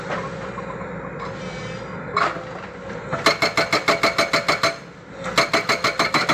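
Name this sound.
hydraulic breaker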